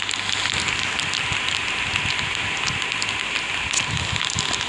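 Light rain falling, a soft steady hiss with many small irregular ticks of drops.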